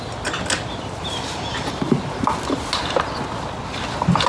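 Sparse light metallic clicks and taps as the clutch of a Stihl 046 chainsaw is jiggled with a small tool, a check for loose parts inside it; a few more clicks come close together near the end.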